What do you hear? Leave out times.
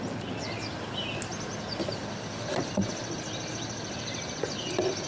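Plastic quart bottle of gear oil knocking and clicking against a plastic funnel while the oil is poured.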